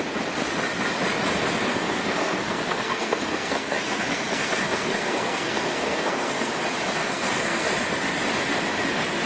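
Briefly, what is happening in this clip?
Freight train's cars rolling past at close range: a steady, loud run of steel wheels on the rails that holds even throughout.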